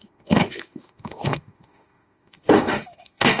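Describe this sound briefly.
Plastic shrink wrap being torn and crumpled off a cardboard hockey-card hobby box, in several short crackling bursts.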